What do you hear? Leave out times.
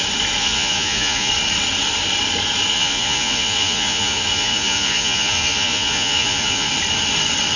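Running water.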